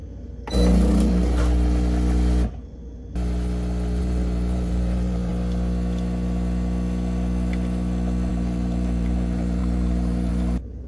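Home espresso machine's pump buzzing as it brews: a louder run of about two seconds starting about half a second in, a brief pause, then a steady buzz of about seven seconds while espresso pours into the mug, cutting off about a second before the end.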